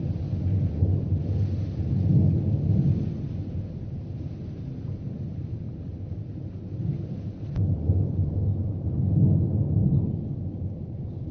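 Thunder rumbling low and long in two swells, one a second or so in and one about seven to ten seconds in.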